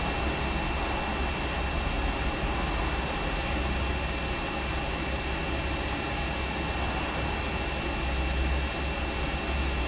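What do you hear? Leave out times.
Hot air rework gun blowing steadily onto a circuit board: a constant rush of air with a thin, unchanging high whine, as it heats the solder to lift off a capacitor.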